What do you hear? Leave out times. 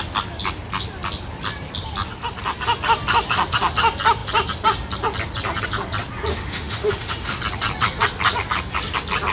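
A flock of Chilean flamingos calling together.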